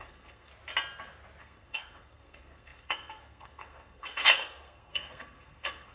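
Light metal clinks and rattles as hub bolts are started by hand into the back of a steering knuckle. They come roughly once a second, with a longer, louder clatter about halfway through.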